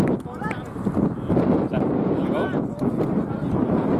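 Indistinct shouting voices of footballers on the pitch, with a choppy low rumble of wind buffeting the microphone.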